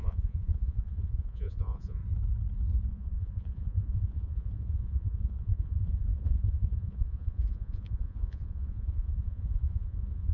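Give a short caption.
Steady low rumble of a car driving, heard from inside the cabin: engine and tyre-on-road noise.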